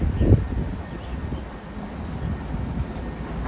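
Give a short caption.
Outdoor ambience.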